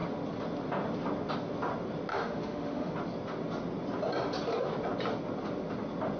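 Kitchen clatter: irregular light knocks and clinks of bowls, utensils and containers on a worktop, over a steady background hum. The loudest knock comes near the end.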